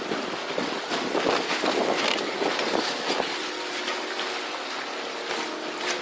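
Water rushing along the hulls of a paraw, a bamboo outrigger sailboat under sail, with wind on the microphone. A few sharp knocks and splashes come in the middle, and a faint steady hum sounds in the last few seconds.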